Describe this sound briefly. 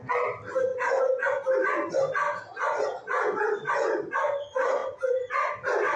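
Several shelter dogs in kennels barking continuously, their barks overlapping with hardly a break.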